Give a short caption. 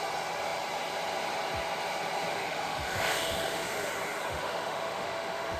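Handheld hair dryer blowing steadily with a faint whine, drying freshly glued quick-weave tracks.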